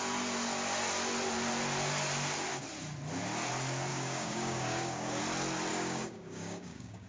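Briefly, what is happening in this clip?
A mud-bog pickup truck's engine running while the truck sits bogged down in the mud pit.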